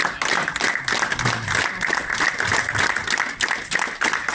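A small group applauding steadily, a dense run of quick hand claps.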